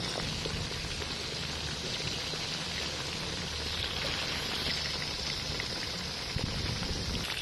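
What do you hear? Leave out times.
Quail, potatoes and onions frying in hot oil in a steel wok.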